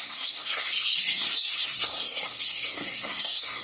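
Fish pieces frying in hot mustard oil in a kadhai: a steady sizzle with scattered crackles and a few louder pops.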